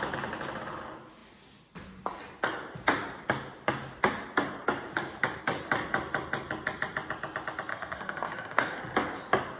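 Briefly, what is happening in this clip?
Table tennis ball bouncing over and over on the table top. It comes in runs of sharp clicks that quicken and fade.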